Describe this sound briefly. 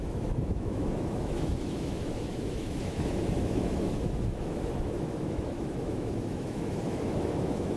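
Sea waves washing steadily, with wind buffeting the microphone, making an even, low rushing noise.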